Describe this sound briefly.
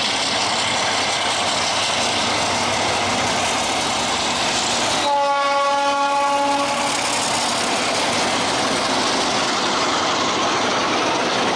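ALCO RSD-16 diesel locomotive, with its 12-cylinder 251 engine, hauling a loaded coal train past at close range, the engine and the wheels on the rails growing louder as it nears.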